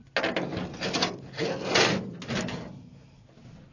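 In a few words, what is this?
hitch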